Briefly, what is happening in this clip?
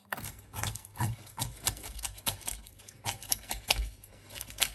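A small stainless-steel bowl's rim scraping the scales off a whole hilsa fish in rapid, irregular short strokes, a dense scratchy clicking.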